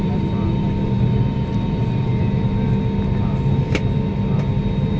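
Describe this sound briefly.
Steady rumble of a jet airliner's engines at taxi, heard inside the passenger cabin, with a couple of brief clicks.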